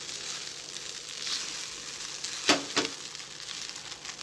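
Soaked beaten rice (aval) sizzling as it is stir-fried in a nonstick kadai, a steady sizzle with the rasp of the spatula turning it. Two sharp clicks about two and a half seconds in.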